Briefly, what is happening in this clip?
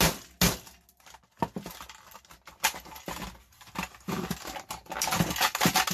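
Steel hammer striking the hard plastic housing of a Nespresso pod coffee maker.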